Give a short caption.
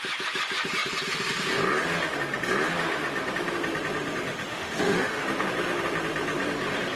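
The 1996 Rexy 50 scooter's two-stroke engine, running for the first time after 13 years in storage.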